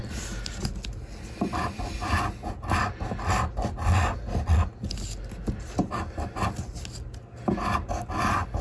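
A metal scratcher coin scraping the coating off a lottery scratch-off ticket in short, irregular repeated strokes.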